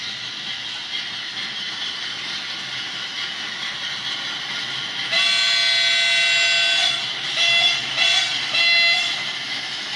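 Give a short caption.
Sound-equipped model of a WDG-4P diesel locomotive.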